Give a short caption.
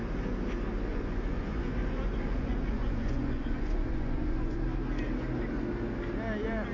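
A tug's engine running steadily under the bow, its note slowly rising and falling as the throttle is worked.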